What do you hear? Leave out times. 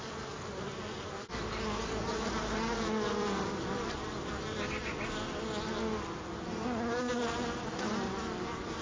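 Honeybees buzzing in numbers at a busy hive entrance: a steady hum of many wings.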